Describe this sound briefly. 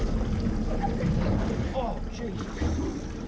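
A boat's outboard motor running at a steady drone.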